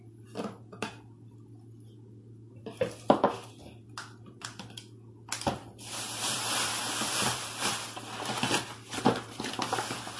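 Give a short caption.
Light knocks and clinks of a glass jar and a plastic water bottle being handled and set down on a table.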